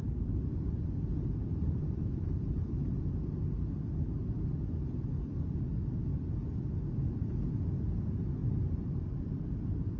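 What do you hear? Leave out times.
Steady cabin noise of a Boeing 757 in flight: an even low rumble of engines and airflow heard from inside the cabin.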